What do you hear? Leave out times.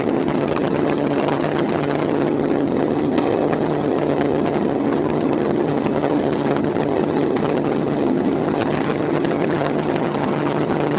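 Steady wind noise on the microphone at the window of a moving train, over the train's running noise.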